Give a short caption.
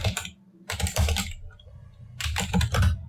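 Typing on a computer keyboard: three short bursts of keystrokes.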